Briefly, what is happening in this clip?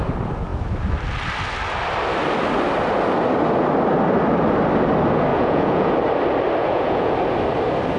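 Sea surf breaking on a shingle beach.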